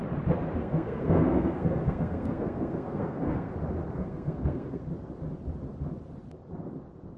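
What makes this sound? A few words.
thunder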